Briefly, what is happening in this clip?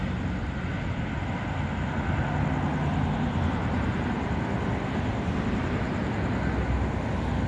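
Steady low rumbling background noise outdoors.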